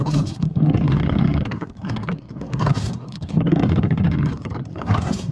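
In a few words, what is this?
anchor chain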